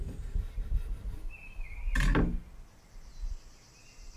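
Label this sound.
knife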